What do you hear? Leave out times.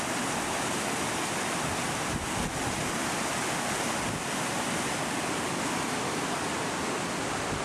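Whitewater rushing through the rapids of an artificial slalom kayak course: a loud, steady roar of churning water.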